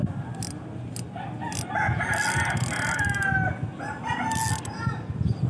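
A rooster crowing: one long crow about two seconds in, followed by a shorter call about a second later. A brief knock at the very start, and faint clicks of a spinning reel being turned.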